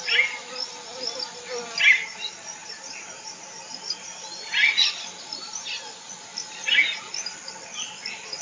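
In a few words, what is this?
birds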